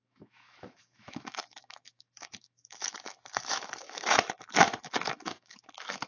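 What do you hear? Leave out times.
A foil pack of basketball trading cards being torn open by hand: a few light clicks of handling.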